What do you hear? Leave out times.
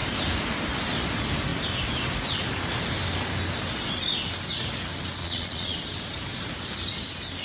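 A large flock of small caged birds chirping and singing at once: a dense, unbroken chorus of short, high, downward-sweeping chirps over a steady low background rumble.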